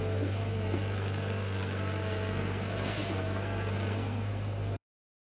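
Hyundai HX85A excavator's diesel engine running at a steady drone, with a couple of light knocks about half a second in. The sound cuts off suddenly about four and a half seconds in.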